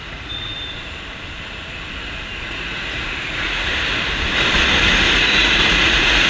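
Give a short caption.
A subway train running on the elevated steel track overhead.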